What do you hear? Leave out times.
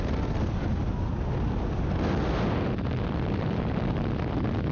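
Loud, steady rush of air noise throughout.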